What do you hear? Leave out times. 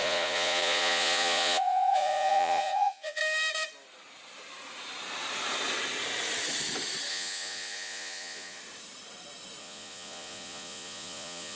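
Miniature steam locomotives letting off a loud steady hiss of steam.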